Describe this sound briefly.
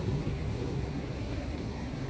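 Wind rumbling steadily on the microphone, with no distinct events.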